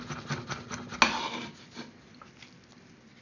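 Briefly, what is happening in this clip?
Close-up kitchen prep sounds: scattered knocks and clicks of ingredients and utensils handled on a wooden cutting board, and garlic being peeled.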